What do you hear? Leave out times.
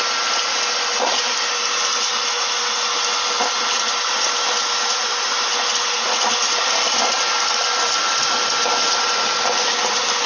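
Record Power CamVac dust extractor running steadily through a Clearvue CV-06 mini cyclone with a faint whine, its hose sucking up sawdust and wood shavings from a plastic pail. Many small ticks and rattles come from chips being drawn into the hose.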